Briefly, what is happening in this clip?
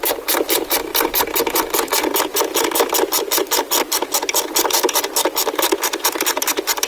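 Socket ratchet clicking rapidly as 10 mm bolts are spun out.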